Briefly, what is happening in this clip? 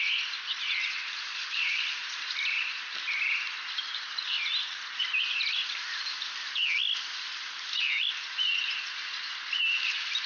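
Dawn chorus of several birds singing and calling, with short calls and trills overlapping.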